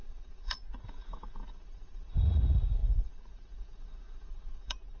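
Handling noise picked up by a scope-mounted camera on an air rifle, with a steady hiss throughout. A sharp click comes under a second in, then a few faint ticks, a brief low rumble around the middle, and another sharp click near the end.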